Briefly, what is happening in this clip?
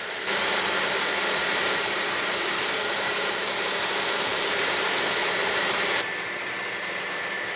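Electric stand mixer running steadily, its twin beaters whisking egg batter for a sponge cake in a plastic bowl.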